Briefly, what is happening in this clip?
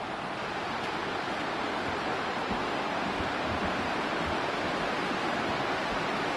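Rushing river rapids, a steady wash of water that grows gradually louder.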